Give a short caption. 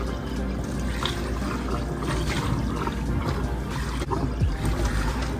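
Kitchen tap running into a stainless steel sink while dishes are rinsed.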